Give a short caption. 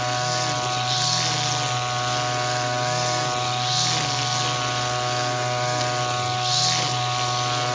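Brush cutter engine running steadily at high speed.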